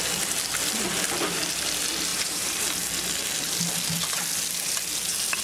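Chopped tomato, onion and green chile frying in a pan, with eggs cracked in, giving a steady, even sizzle.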